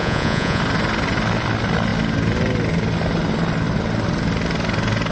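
Helicopter running on the ground with its main rotor turning: a loud, steady drone with a low hum that does not change.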